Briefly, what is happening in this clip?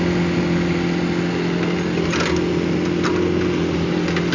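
Caterpillar hydraulic excavator's diesel engine running steadily, its pitch dipping briefly now and then as the hydraulics take load. A few short, sharp knocks stand out above the engine as it loads dirt into a dump truck.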